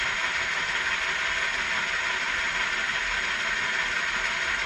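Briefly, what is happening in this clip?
Milling machine running with its spindle-mounted cutter taking a cut on a steel steady rest: a steady, even whirring hiss with no breaks.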